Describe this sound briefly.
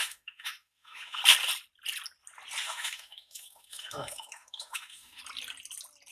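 A wet cast net is hauled out of shallow pond water in a series of splashes, with water sloshing and streaming off the mesh.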